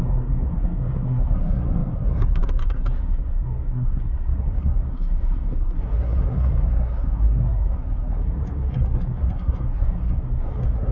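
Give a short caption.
Car driving along a highway: a steady low rumble of engine and road noise, with a few faint clicks.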